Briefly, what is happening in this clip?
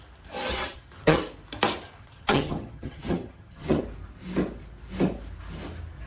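Knife chopping fresh herbs on a wooden cutting board.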